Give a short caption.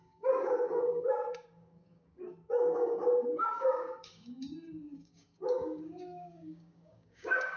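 A dog barking in a kennel, in about ten loud bouts of barks with short pauses between them, over a faint steady low hum.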